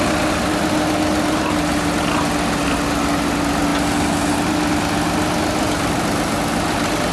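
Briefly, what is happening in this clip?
JCB 3DX backhoe loader's diesel engine running steadily at one pitch while the backhoe arm digs, with a few short sharp knocks scattered through.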